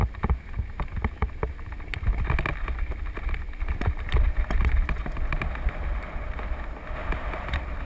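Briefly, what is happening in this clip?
Mountain bike riding fast down a rough gravel and dirt trail, heard from a camera mounted on the bike: tyres crunching over loose stones with frequent knocks and rattles over bumps.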